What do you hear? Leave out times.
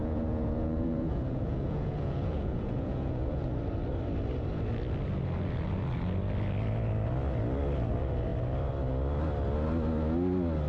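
Dirt bike engine under hard riding, heard close up from a camera mounted on the bike, its revs rising and falling again and again.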